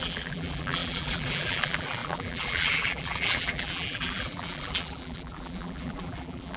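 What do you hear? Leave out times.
Fire burning inside a perforated steel burn barrel.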